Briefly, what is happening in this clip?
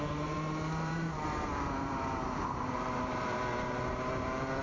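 Racing kart engine at full throttle, heard from on board.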